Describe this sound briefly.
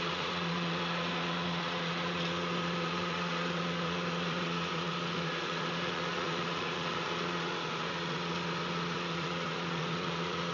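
Tractor diesel engine running steadily as it drives through deep mud, heard from the driver's seat with the hood just ahead.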